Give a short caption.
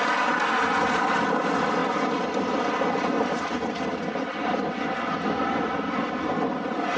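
Peugeot 206 race cars' engines revving and easing off as they run through the corners, over a steady droning tone underneath.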